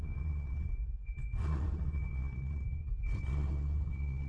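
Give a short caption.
A 5.3-litre GM LS V8 starting up: a few light clicks.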